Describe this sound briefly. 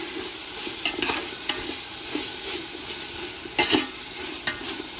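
A biryani masala base frying in a pot with a steady sizzle while a spoon stirs and scrapes it, knocking against the pot now and then.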